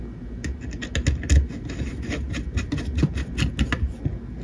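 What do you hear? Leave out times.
Small hand screwdriver driving screws into the standoffs of a circuit board: faint quick clicks and scrapes of the tip in the screw heads, coming in several short runs with pauses between.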